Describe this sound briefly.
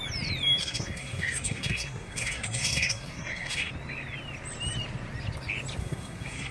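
A flock of common starlings chattering.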